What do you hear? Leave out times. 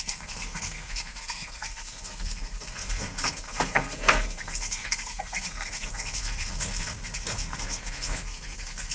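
Small dogs panting.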